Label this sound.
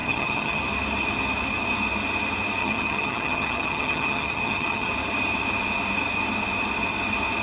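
washing machine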